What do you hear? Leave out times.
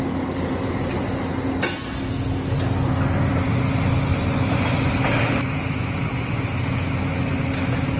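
Heavy demolition machinery running with a steady engine drone and a constant low hum, broken by a few sharp knocks and clatters of steel being worked.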